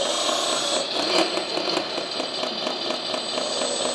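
Hydraulic pump of an RC articulated dump truck running steadily with a high whine while its articulated steering is worked.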